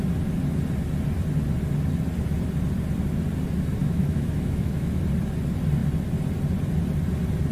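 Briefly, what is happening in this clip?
Air conditioner running: a steady low rumble with a faint hum over it.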